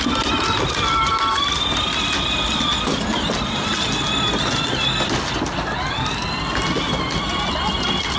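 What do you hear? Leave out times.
Child-sized battery-powered ride-on ATV.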